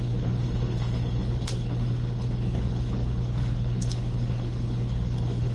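A steady low background hum with a few faint, light clicks scattered through it.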